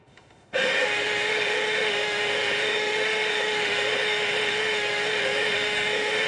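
Baratza Sette 270 conical burr coffee grinder grinding beans straight into a portafilter. The motor starts abruptly about half a second in, runs with a steady whine, and winds down with falling pitch just before the end.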